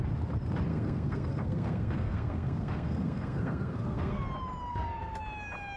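Police siren wailing, starting a little past halfway and sliding steadily down in pitch. Under it, a heavy rumble of wind buffeting the microphone and vehicle noise from a fast-moving patrol truck, with scattered knocks.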